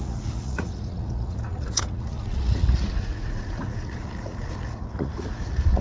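Steady low hum of a small boat's motor, with a sharp click about a second in and again about two seconds in, and a couple of dull knocks against the boat.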